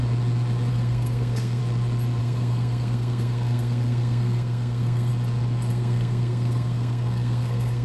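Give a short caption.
Loud, steady low hum of kitchen machinery, with fainter steady tones above it.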